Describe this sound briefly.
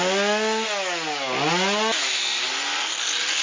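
Stihl MS 170 two-stroke chainsaw cutting wood, its engine revving up and bogging down again and again as it makes short cuts.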